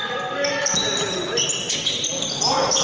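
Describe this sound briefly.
Players and spectators shouting in an echoing gymnasium during a basketball game, with a basketball bouncing on the hardwood.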